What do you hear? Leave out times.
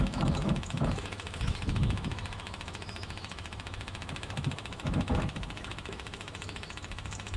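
The oil distiller's feed pump running, a rapid, even ticking.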